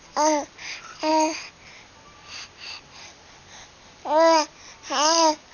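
Baby cooing: short, high-pitched vowel sounds that rise and fall in pitch, two about half a second and one and a half seconds in, and two more louder ones near the end, with a few softer sounds between.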